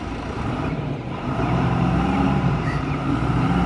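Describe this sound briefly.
Diesel engine of a loaded Tata 2548 tipper truck revving hard as the truck pulls through soft earth, its pitch rising and falling.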